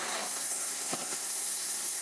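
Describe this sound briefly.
Oxy-acetylene flame-spray torch hissing steadily as it sprays a metal build-up onto a worn shaft.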